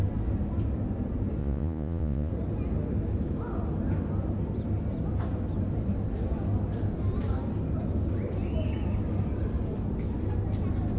Grajski trg, Maribor, Slovenia - corners for one minute
one minute for this corner - grajski trg, hotel orel, entrance